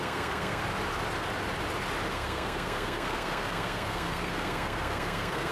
大仁街, Tamsui District - Upcoming typhoon
Upcoming typhoon, Gradually become strong wind and rain
Zoom H2n MS+XY
7 August, 21:41